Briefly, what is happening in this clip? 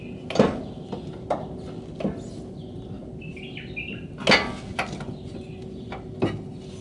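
Scattered metallic knocks and clinks of hand work at a car's front wheel hub as the CV joint axle is worked free of the hub.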